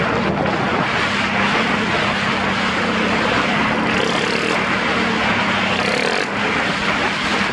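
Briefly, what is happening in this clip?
700 cc ATV engine running at a fairly steady pitch, with a rushing noise over it.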